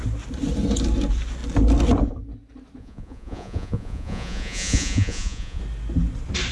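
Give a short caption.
Wood-Mizer LT35 sawmill's engine running steadily, with clunks and rattles of a pine log being handled on the mill bed.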